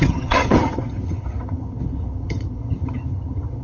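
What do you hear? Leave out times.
Handling noise from the opened boombox and its mains cord: scattered clicks and rustling.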